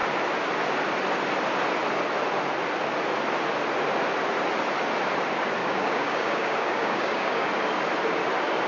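Steady, even rushing noise in a large train station hall, with no rhythm or tone, starting suddenly at a cut and holding one level.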